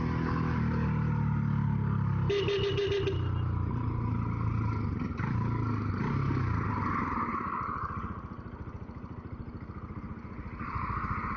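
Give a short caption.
Motorcycle engine heard from the rider's seat in traffic.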